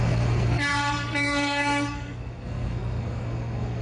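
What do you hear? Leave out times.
Diesel engines of semi trucks running as they drive past, with truck air horns blown.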